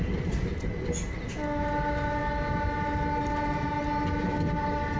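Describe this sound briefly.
Indian Railways locomotive horn sounding long steady blasts as the train pulls out of the station.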